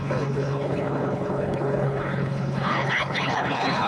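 A steady low machine hum, like a motor or engine running, continues throughout. Children's high-pitched voices call out across the field near the end.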